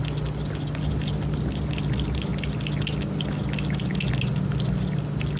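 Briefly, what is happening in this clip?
An American Curl cat lapping water from a pet fountain: runs of quick, wet tongue-laps that come in bursts with pauses between. Under them runs the low, steady hum of the fountain's pump.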